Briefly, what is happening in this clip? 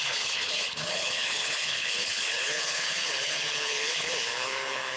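2007 KTM 250 EXC two-stroke dirt bike engine revving hard under way, its pitch climbing and dropping back again and again through the gears.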